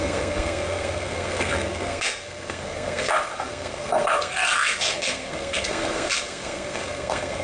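Dishes and utensils clinking and knocking in a run of separate strikes over a few seconds, as food is got ready. About two seconds in, a low steady hum stops at a sharp click.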